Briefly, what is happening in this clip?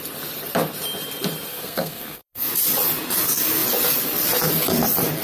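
Hand squishing and kneading a soft mashed cutlet mixture in a steel bowl, with occasional light knocks of fingers and bowl against each other.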